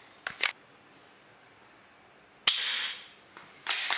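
Golden toy P1911-style pistol firing water gel bullets: two short clicks, then two sharp shots about a second apart, each a snap that trails off briefly.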